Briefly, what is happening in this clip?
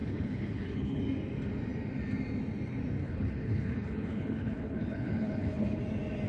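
Double-stack intermodal well cars rolling past on the main line: a steady rumble of steel wheels on rail, with faint high tones coming and going.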